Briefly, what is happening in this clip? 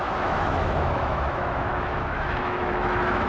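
A vehicle going by on the road.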